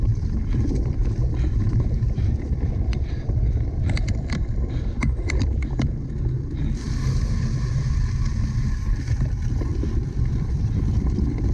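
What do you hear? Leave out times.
Cyclocross bike being ridden on a race course: steady low rumble and wind buffeting on the microphone.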